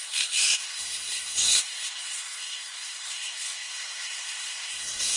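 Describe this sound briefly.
Gas welding torch flame hissing steadily during welding of sheet-steel body panel, with a couple of brief louder flares.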